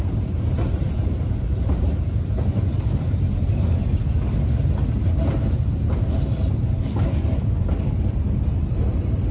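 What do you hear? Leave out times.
Vintage New York subway cars running past on an elevated steel track: a steady rumble of wheels with a rapid run of rail-joint clicks, and a faint wheel squeal a couple of times.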